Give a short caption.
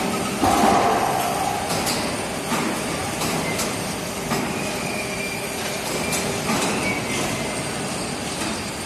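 Steady, loud rumbling and rattling of heavy machinery in a concrete pole plant, with scattered metallic clanks throughout.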